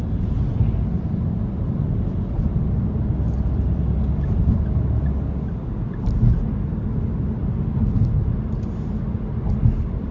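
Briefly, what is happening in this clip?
Car driving along city streets, heard from inside the cabin: a steady low rumble of engine and road noise, with a few faint scattered clicks.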